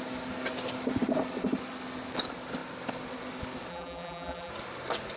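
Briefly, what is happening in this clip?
Steel parts of a small benchtop horizontal milling machine's table and saddle being handled and set in place.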